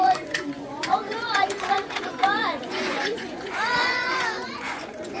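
Young children's voices chattering and calling out as they play, with one longer high call about four seconds in, and a few sharp clicks.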